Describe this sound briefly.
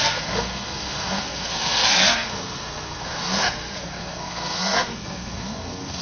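Snowmobile engines revving in repeated throttle blips, each rising sharply and falling back, over a steady idle.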